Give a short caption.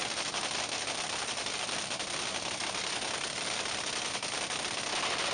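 Supercharged nitromethane Hemi V8 of a Top Fuel dragster running loud during a pit warm-up.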